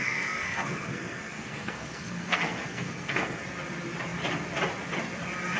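Steady drone of concrete-pouring machinery, with sharp knocks and clatters now and then, the loudest about two and a half seconds in.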